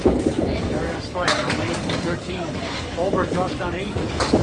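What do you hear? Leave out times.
Candlepin bowling alley sounds: balls rolling down wooden lanes and hitting pins, with several sharp clatters, under a background of people talking.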